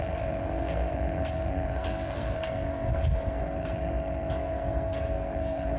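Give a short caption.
A motor running steadily, a droning hum over a low rumble.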